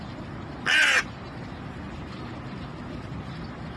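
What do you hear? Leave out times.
A crow cawing.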